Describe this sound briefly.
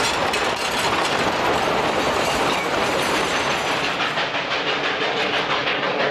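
Durango and Silverton narrow-gauge steam train running, its wheels clicking over the rail joints.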